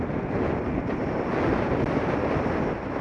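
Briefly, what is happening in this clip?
Steady wind rushing over the microphone of a Contour Roam action camera as it travels along a paved path, mixed with rolling road noise.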